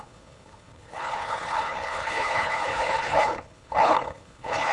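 Milwaukee M12 cordless ratchet's motor whirring as it runs in the new water pump's mounting bolts. It gives one long run of about two and a half seconds, then two short bursts.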